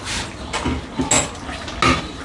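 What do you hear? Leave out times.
A steel spoon and ladle clink against a stainless steel tumbler and kadai as ghee is spooned into thick sweet pongal and stirred in. The clinks are sharp and irregular, about a dozen of them.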